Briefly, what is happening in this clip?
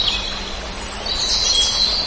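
Outdoor nature ambience: several songbirds chirping and trilling in short high phrases all through, over a steady background hiss.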